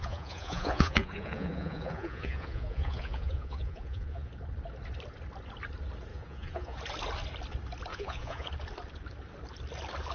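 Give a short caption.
Water sloshing and lapping over a steady low rumble, with scattered small clicks and knocks.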